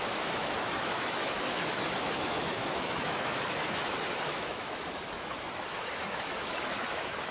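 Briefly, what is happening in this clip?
Ocean surf.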